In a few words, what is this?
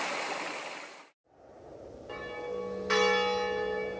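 church bell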